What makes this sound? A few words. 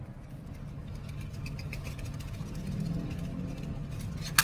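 running water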